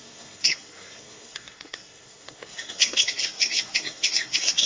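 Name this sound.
bird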